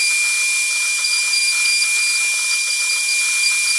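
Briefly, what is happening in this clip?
CNC router's HQD spindle running at a steady high-pitched whine while its bit carves a relief groove into MDF, with a hiss from the cut.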